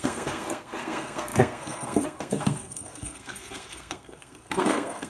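Kittens at play: scattered light taps, scuffs and scratches of small paws and a batted toy ball on a wooden floor and cardboard scratcher, with a louder burst of noise near the end.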